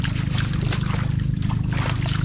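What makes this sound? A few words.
footsteps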